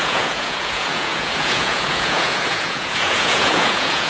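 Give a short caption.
Small waves breaking and washing up a sandy beach.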